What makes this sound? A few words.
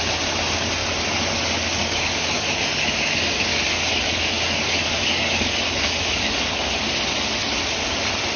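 machinery hum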